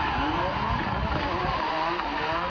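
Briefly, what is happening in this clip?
Turbocharged five-cylinder engine of an Audi Sport Quattro rally car revving hard, its pitch rising and falling again and again as it is driven flat out, with tyres squealing as the car slides.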